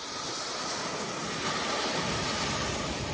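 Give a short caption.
Ocean surf breaking and washing up a sandy beach, swelling and fading in slow surges.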